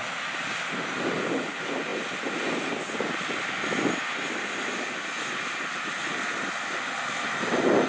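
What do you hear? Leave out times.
Combine harvesters running while harvesting wheat: a steady engine-and-machinery roar with several short louder surges.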